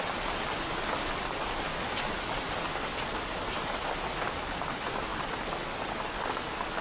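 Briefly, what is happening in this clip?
Light rain falling steadily in a forest: a dense, even patter of many small drops.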